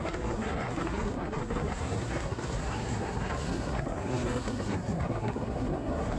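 Heavy, steady wind buffeting the microphone of a phone filming from a moving motorcycle.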